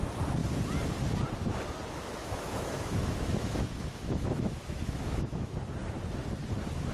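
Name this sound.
wind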